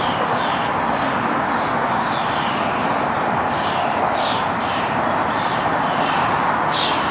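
Steady hum of distant city traffic, with birds chirping over it in short falling chirps every half second or so.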